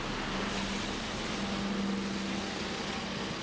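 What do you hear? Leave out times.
Street traffic with a large road vehicle's engine hum swelling and fading as it passes, over dense wind noise.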